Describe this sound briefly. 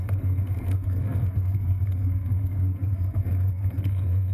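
Loud, steady low rumble of road vibration through a seat-post-mounted GoPro Hero 2 in its housing as the bicycle rides over wet city streets, mixed with the noise of car and bus traffic close by.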